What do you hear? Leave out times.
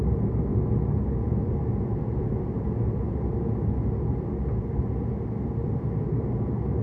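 Car driving at a steady pace: an even, low engine and road rumble with no change in speed or load.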